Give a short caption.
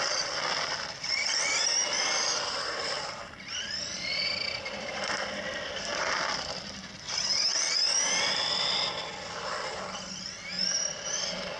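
A few sharp clicks and knocks as the hard body shell is handled and fitted onto the RC buggy's chassis.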